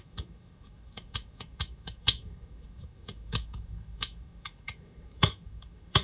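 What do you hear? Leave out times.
Irregular run of light clicks and taps as a marking pen and fingers work against a metal lens-mount adapter held in the hand.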